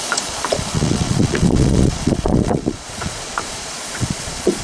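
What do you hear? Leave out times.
Wind gusting across the microphone.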